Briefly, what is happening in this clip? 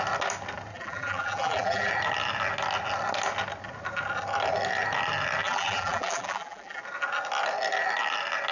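A marble rolling round the track of a 3D-printed plastic marble run.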